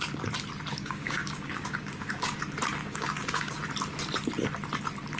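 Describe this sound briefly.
Pembroke Welsh corgi lapping broth and eating from a foil dish.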